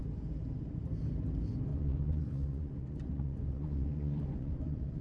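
Car interior noise while driving on a wet road: a steady low rumble of engine and tyres heard from inside the cabin.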